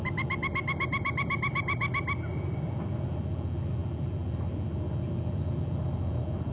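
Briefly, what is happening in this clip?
Steady low rumble throughout.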